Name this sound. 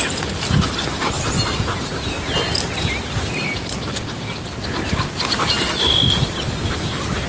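ambience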